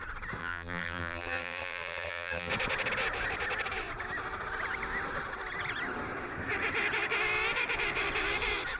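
Emperor penguins calling: wavering, pulsing calls in two louder spells, about a second in and again near the end, over a continuous layer of fainter calls from other penguins.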